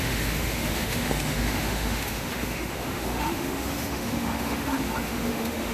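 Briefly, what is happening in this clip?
Market ambience: indistinct voices of people nearby over a steady background hiss and low hum.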